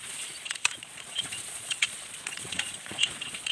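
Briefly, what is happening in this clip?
Footsteps on a dirt trail and leaves and branches brushing past as hikers push through dense undergrowth, with irregular sharp snaps and crackles of twigs and foliage.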